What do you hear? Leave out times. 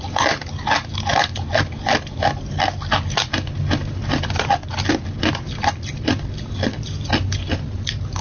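A person chewing and crunching hard ice cubes in the mouth.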